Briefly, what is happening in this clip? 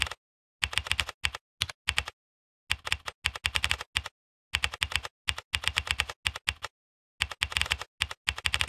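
Computer keyboard typing in quick bursts of keystrokes, with short dead-silent pauses between the bursts.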